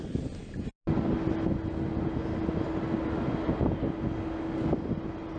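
A steam locomotive passing close with steam hissing, then a brief dropout, then wind buffeting the microphone and a steady low hum while a steam train approaches in the distance.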